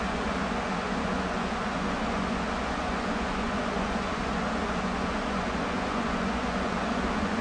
Unnamed Road, Malton, UK - corn dryer ...
corn dryer ... 30 year old machine ... SASS on tripod ...
20 August 2019, 13:50